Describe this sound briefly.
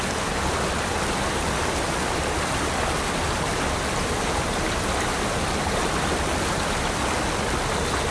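Mountain stream rushing steadily down small rock cascades and waterfalls.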